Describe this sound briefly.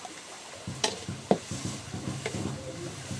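Shredded chayote squash sizzling as it is stir-fried in a wok, with a few sharp knocks of a spoon and spatula against the pan.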